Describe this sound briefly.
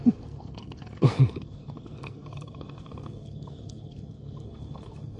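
Short low croaking grunts as air is squeezed out of a dead fish just taken from the net.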